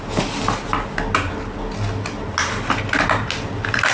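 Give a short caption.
Scissors cutting through a paper sleeve pattern: uneven runs of short, sharp snips with a couple of brief pauses.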